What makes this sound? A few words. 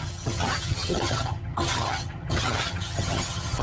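paper cups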